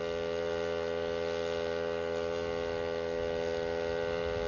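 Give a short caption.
An engine running steadily.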